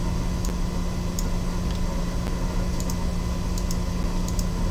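Scattered computer mouse clicks, about eight sharp separate clicks at uneven spacing, over a steady low hum and hiss.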